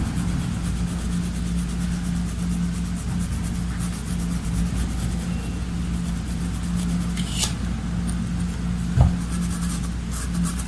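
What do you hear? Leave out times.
Paintbrush rubbing in small circles on fabric stretched in an embroidery hoop, working acrylic paint into the cloth: a faint, continuous scratchy rubbing over a steady low hum.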